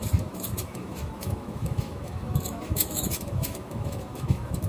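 Bangles clinking lightly as a stack is worked over the hand onto the wrist: scattered small clicks and jingles.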